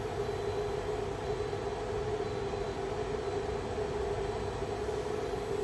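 Steady mechanical hum with a constant mid-pitched drone, unchanging throughout.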